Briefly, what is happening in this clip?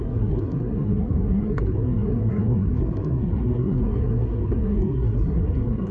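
Cabin noise of a Boeing 737 MAX 8 taxiing, its CFM LEAP-1B engines running at taxi thrust: a steady rumbling drone with a steady hum on top and a lower hum that fades in and out.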